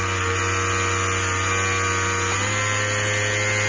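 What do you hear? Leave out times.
Small brushed DC motor from an inkjet printer, spinning in a 3D-printed plastic housing with a computer-fan bearing, running with a steady whine.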